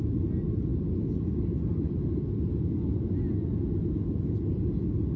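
Steady low rumble of a jet airliner's engines and rushing air, heard inside the cabin during the climb just after takeoff.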